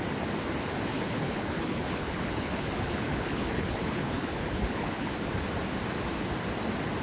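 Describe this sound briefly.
Fast mountain river rushing over boulders in small rapids, a steady noise of water, with wind gusting on the microphone as a low rumble.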